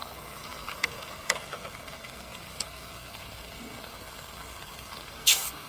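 Steady hiss of a lit jeweller's soldering torch flame, with a few light metal ticks from tools at the bench. Near the end there is one short, sharp burst of hiss, the loudest sound.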